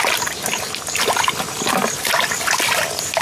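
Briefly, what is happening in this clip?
Hands splashing and sloshing in shallow muddy water while groping for stranded catfish: a run of irregular small splashes and drips.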